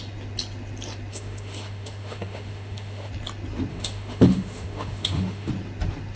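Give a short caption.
A person chewing food with the mouth close to the microphone.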